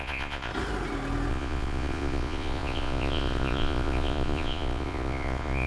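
BMW K1300S motorcycle's inline-four engine getting louder about half a second in, then running steadily with small shifts in pitch as the bike rides off. Birds chirp faintly over it.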